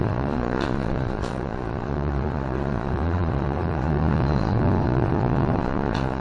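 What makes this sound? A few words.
bus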